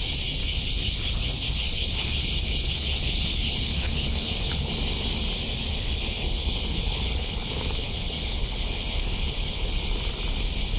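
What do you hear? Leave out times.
A steady, high-pitched insect chorus that shifts in pitch a few times, over a low rumble.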